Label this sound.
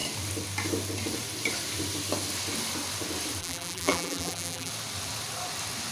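frying food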